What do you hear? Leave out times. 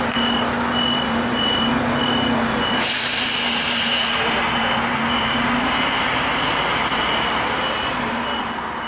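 A bus engine running slowly as the bus manoeuvres.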